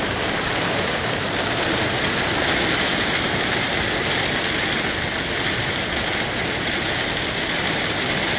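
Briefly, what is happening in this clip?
Small hail and rain falling thickly in gusty outflow wind: a steady, dense hiss with a few low thumps.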